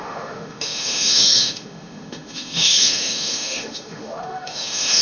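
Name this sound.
whetstone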